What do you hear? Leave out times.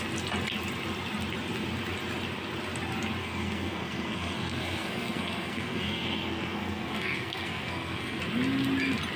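Breaded chicken kebabs shallow-frying in oil on a low flame.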